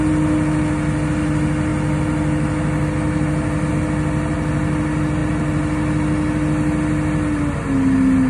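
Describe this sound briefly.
Mobile crane truck's engine running steadily with a pitched whine while its hydraulic boom is raised.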